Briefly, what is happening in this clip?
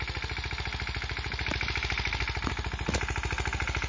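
Mahindra 215 compact tractor's single-cylinder diesel engine running steadily under load while its rotavator churns the soil. It grows steadily louder as the tractor comes closer.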